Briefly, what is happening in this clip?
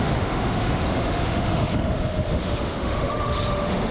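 Electric go-kart motor whining under way, its pitch slowly rising and falling with speed over a steady rushing noise.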